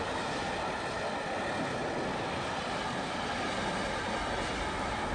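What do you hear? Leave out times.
Diesel-hauled freight train of yellow open box wagons passing close by: the train's noise builds as the locomotive draws near.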